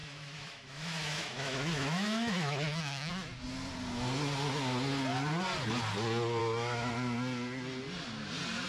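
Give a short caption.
Youth dirt bike engines revving on a woods trail, their pitch rising and falling over and over as the riders get on and off the throttle.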